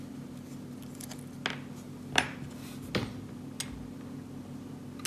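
A handful of light clicks and taps from handling a padlock and small picking tools, the sharpest about two seconds in, over a faint steady hum.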